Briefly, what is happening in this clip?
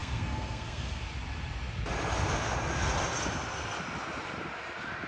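Airbus A330neo's twin Rolls-Royce Trent 7000 turbofans running at low power on the ground, a steady rumble.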